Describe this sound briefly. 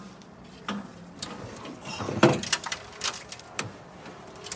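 A rusty metal fuel tank being worked loose and lifted out of a Porsche 914's front trunk.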